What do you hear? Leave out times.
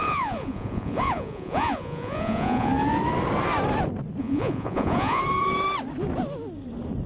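FPV mini quadcopter's brushless motors whining.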